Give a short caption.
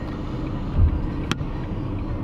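Inside a moving car: steady engine and road noise with a low hum.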